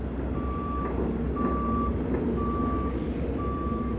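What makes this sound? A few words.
backup alarm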